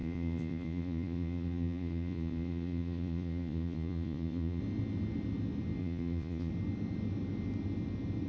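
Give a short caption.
Steady jet engine and airframe noise of a Boeing 767-400, heard from inside the passenger cabin: a constant low hum with a thin whine above it, holding level with no spool-up or change.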